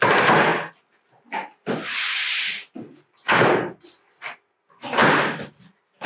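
Cardboard carton being opened by hand: about six short bursts of cardboard rubbing and scraping as the flaps and packing are pulled and slid, the longest and hissiest about two seconds in.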